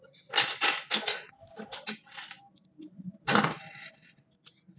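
Small plastic gears clicking and clattering against each other, on a metal axle and onto a concrete surface as they are handled, in three short bursts with a few lone ticks between.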